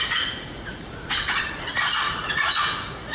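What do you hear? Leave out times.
Birds calling in a tropical tree canopy: about five bouts of loud, pitched calls, some falling in pitch, with short gaps between them.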